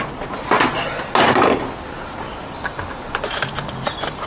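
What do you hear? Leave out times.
Scattered light clicks and knocks from handling blue hook-up plugs and cables at a shore-power bollard, with a few faint bird chirps.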